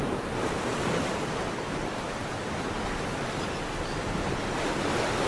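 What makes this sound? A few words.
ocean waves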